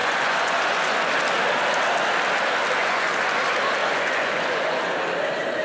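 Audience applauding steadily, a dense wash of clapping that eases slightly near the end.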